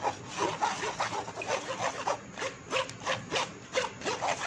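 A spoon scraping and pressing ground jamun pulp against a steel mesh strainer, a run of short, irregular scraping strokes, several a second, as the juice is squeezed through.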